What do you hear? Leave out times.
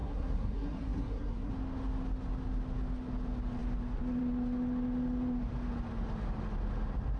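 Porsche Boxster's flat-six engine under hard acceleration, its note climbing slowly through a long gear.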